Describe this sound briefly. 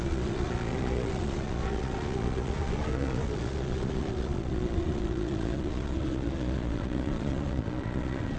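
Ski-Doo MXZ Blizzard Gen 5 snowmobile's two-stroke engine running at trail speed.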